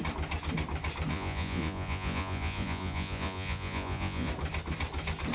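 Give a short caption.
Green & Son 'Economiser' steam engine running with a rapid, even beat.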